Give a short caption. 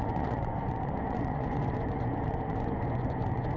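Steady engine and road drone of a truck cruising at highway speed, about 55 mph, heard from inside the cab, with an even low hum and no sudden events.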